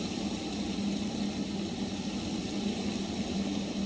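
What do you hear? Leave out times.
Steady mechanical drone, like a motor running, with a strong low hum that does not change.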